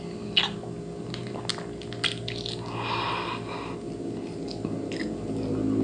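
Balut being eaten up close: sharp little clicks and cracks of the duck eggshell being peeled and bitten, with chewing between them and a short soft noisy sound about three seconds in.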